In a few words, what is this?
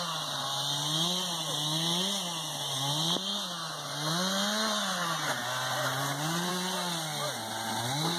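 chainsaw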